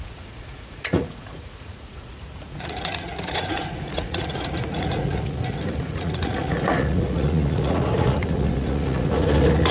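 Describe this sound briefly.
Miniature 5-inch gauge shunting locomotive pulling away and gathering speed, its drive and wheels on the rails running steadily louder.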